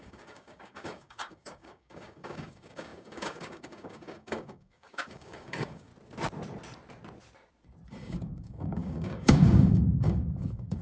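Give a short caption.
Galvanized sheet-metal ductwork being handled and fitted together: scattered knocks, clicks and scrapes of thin metal.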